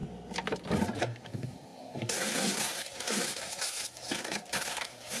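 Plastic bag and food packaging being handled: a few knocks and rustles, then from about two seconds in, loud continuous crinkling of thin plastic as hands dig food out of the bag.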